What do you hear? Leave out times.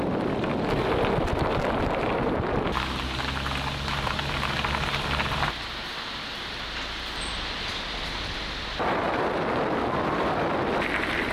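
Wind buffeting the microphone of a camera held out of a moving car's window, loud and rushing, with the car's engine and tyres underneath.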